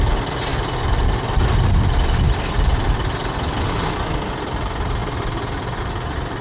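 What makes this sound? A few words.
truck engine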